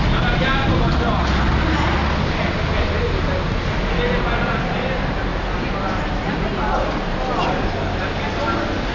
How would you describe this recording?
“Monday May 18th walk at noon in the time of covid19” Soundwalk, Chapter LXXX of Ascolto il tuo cuore, città. I listen to your heart, city. Monday May 18th 2020. Walk all around San Salvario district, Turin, sixty nine days after (but day fifteen of Phase II and day I of Phase IIB) of emergency disposition due to the epidemic of COVID19. Start at 11:50 a.m., end at h. 00:36 p.m. duration of recording 45’47”, The entire path is associated with a synchronized GPS track recorded in the (kml, gpx, kmz) files downloadable here: